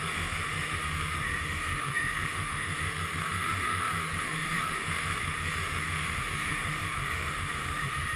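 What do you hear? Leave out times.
Snowmobile engine running while riding, heard from the rider's seat.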